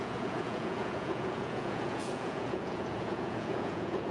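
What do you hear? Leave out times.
BTS Skytrain train running past on the elevated viaduct overhead.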